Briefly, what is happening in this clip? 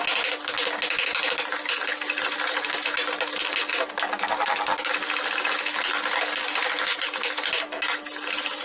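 Hand whisk beating a thin egg, sugar, milk and melted-butter batter in a ceramic bowl: quick, busy clicking and scraping of the wire against the bowl.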